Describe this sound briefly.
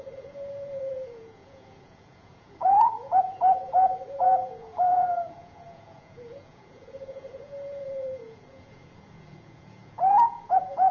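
Bangkok-type zebra dove (perkutut) singing.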